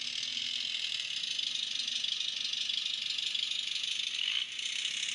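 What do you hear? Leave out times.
A few faint clicks.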